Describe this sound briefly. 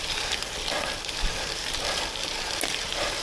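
Gravel bike's tyres rolling over a loose gravel road: a steady crunching crackle. Scattered sharp clicks and rattles come from the bike and stones, a few of them louder.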